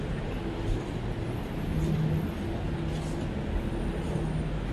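City street traffic: a steady low engine hum under a wash of road noise, with a car driving past.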